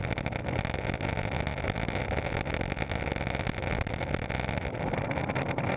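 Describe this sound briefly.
Skateboard wheels rolling on asphalt, with wind buffeting an action camera mounted on the board: a loud, steady rushing noise with no letup.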